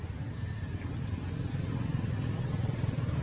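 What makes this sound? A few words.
traffic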